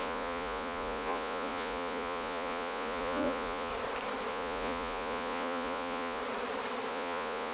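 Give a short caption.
A defensive honeybee colony buzzing steadily in the air around its opened hive. Single bees buzz loudly close past the microphone several times.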